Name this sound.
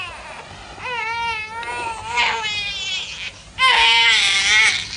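baby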